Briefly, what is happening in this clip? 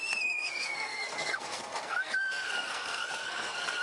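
Two long, high-pitched screams from riders on a suspended roller coaster at speed, over steady rushing wind and ride noise.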